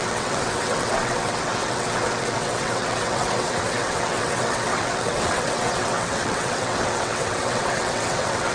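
Steady rushing of moving water from a large aquarium's filtration, an even noise that does not change.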